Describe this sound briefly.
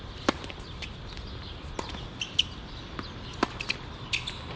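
Tennis ball being hit back and forth in a rally.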